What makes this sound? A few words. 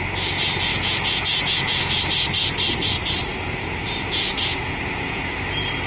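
insect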